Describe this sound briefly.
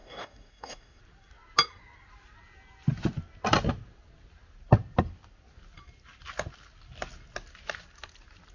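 Food-preparation handling sounds: a utensil scraping mashed plantain out of a wooden mortar and stirring it in a glass bowl, with many small clicks and scrapes.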